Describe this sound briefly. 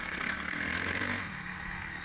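Suzuki RM-Z250 four-stroke single-cylinder dirt bike engine heard from on board, revving up and falling back again and again as the rider opens and closes the throttle and shifts on a dirt track.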